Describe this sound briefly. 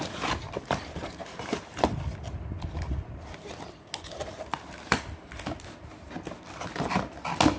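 Paper inserts and cardboard packaging rustling and crinkling as they are handled and unpacked, with irregular crackles and light taps.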